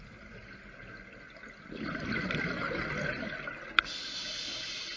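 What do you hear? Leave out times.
Scuba diver breathing through an open-circuit regulator underwater: sharp hissing inhalations alternating with gurgling rushes of exhaled bubbles, about four breaths, slow and evenly spaced.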